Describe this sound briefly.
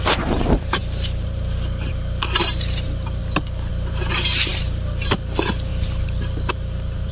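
A long-handled steel spade chopping and scraping into dry, stony soil, with irregular sharp metallic clinks as the blade strikes earth and stones.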